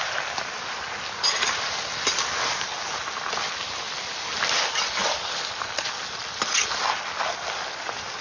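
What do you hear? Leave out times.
Perforated metal ladle scraping and clinking against a metal kadai as the goat head curry is stirred.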